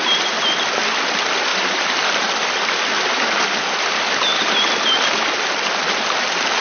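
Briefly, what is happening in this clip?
Steady running water of a flowing stream.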